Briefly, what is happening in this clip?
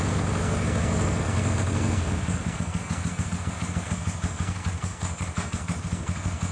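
Kawasaki KLX single-cylinder four-stroke engine running on its freshly cleaned and adjusted carburettor.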